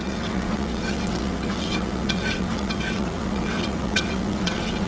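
Silicone-tipped tongs and a ceramic plate scraping shredded chicken into a slow cooker: a few faint, light clicks, over a steady low hum.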